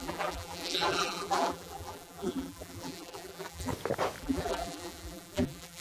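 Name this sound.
person drinking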